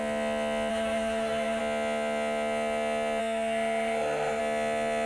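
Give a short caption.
Small electric motor running at a steady speed: a constant hum made of several fixed pitches that does not change.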